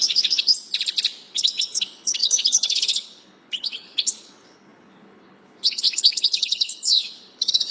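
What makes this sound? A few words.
goldfinch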